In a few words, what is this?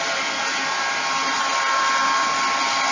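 hair dryer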